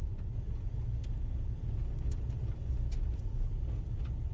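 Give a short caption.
Car driving on an unpaved dirt road: a steady low rumble of tyres and engine, with occasional clicks of loose stones.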